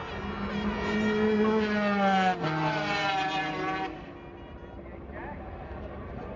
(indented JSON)
{
  "title": "Castle Donington, UK - British Motorcycle Grand Prix 2001 ...",
  "date": "2001-07-08 13:30:00",
  "description": "500cc motorcycle race ... part two ... Starkeys ... Donington Park ... the race and associated noise ... Sony ECM 959 one point stereo mic to Sony Minidisk ...",
  "latitude": "52.83",
  "longitude": "-1.37",
  "altitude": "81",
  "timezone": "Europe/London"
}